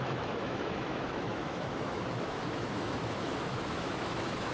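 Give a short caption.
Small mountain creek rushing and splashing over rocks in a steady, continuous flow.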